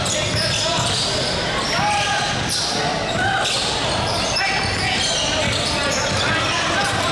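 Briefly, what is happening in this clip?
Live basketball play in a large gym: the ball bouncing on the hardwood court amid scattered thuds, with players and spectators shouting and calling out over a steady crowd din.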